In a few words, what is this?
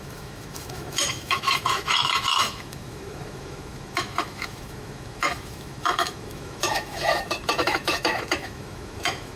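cutlery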